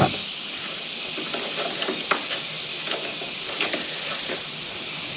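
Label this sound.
hex key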